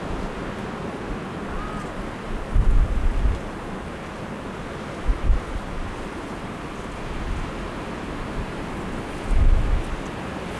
Summer Beach Storm (2)
Ambient recording of waves breaking on the beach at Bournemouth, UK during storm August 2021. Stereo recording 120degrees separation which produces quite a lot of wind noise. Recorded on Zoom H4n Pro using the built in mics.
beach, Bournemouth, cliff, coast, field-recording, ocean, sea, storm, surf, United-Kingdom, waves, wind